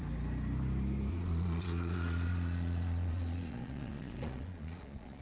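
Motor vehicle engine running close by, loud for the first three and a half seconds and then dropping away, with a couple of short clicks.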